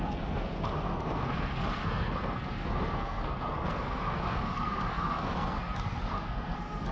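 Wind and road rush on the microphone of a camera riding along on a moving bicycle: a steady rush, heaviest at the low end, with a faint steady tone running through it.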